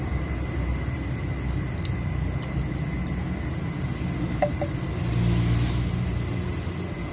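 Steady low background rumble of a running machine or traffic, swelling for about a second past the middle, with a thin steady high tone and a few faint clicks.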